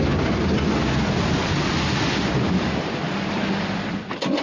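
An off-road truck driving through a water crossing: a steady rush of water splashing against it, cutting off sharply about four and a half seconds in. This is the crossing in which the truck's engine was swamped.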